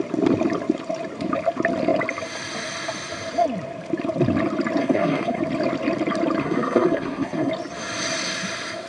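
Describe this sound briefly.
Scuba diver breathing through a regulator underwater.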